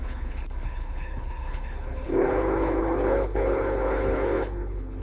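Train air horn sounding two blasts about halfway in, several notes at once as a chord, with a short break between them. A steady low rumble continues underneath.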